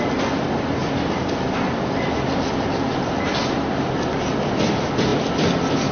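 Steady background hum with a few faint, brief scrapes of a knife slicing fat from a raw beef brisket on a plastic cutting board.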